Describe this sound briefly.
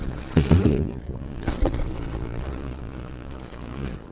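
Wind buffeting the microphone and tyres rolling over dirt as a mountain bike rides fast down a dirt jump trail.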